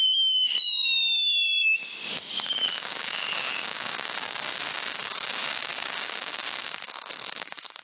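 Ground fireworks: whistling fountains let out a loud, piercing whistle that slides slowly down in pitch and breaks off briefly once. About two seconds in it gives way to a dense crackling, hissing spray of sparks that dies away near the end.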